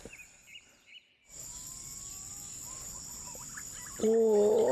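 Green pigeon (punai) call: a loud, wavering, warbling call lasting under a second, about four seconds in. Under it runs a steady high insect drone, with a few faint whistled bird notes before the call.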